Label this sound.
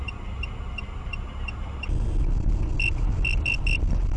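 car interior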